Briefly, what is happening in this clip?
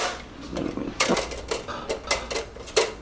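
Irregular sharp metallic clicks and taps of metal engine parts being handled and set in place on an engine block, some in quick clusters.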